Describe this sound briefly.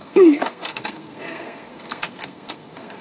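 Die-cast toy cars and a plastic toy ramp clicking and clacking as the cars are handled and set in place.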